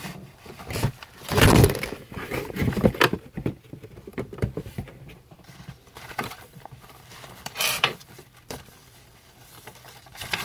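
Paper and card pages of a handmade junk journal being turned and handled, rustling and swishing, with the loudest page swish about one and a half seconds in and several shorter rustles after.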